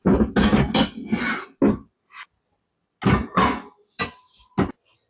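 Stainless steel pots with glass lids being set down on wire shelf racks: a quick cluster of metal clanks and clinks, then a few separate knocks, one of them leaving a brief ringing tone.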